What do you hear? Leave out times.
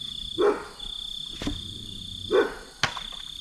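Night chorus: insects trill high-pitched in long broken stretches, while frogs croak in short calls, often in quick runs of two to four.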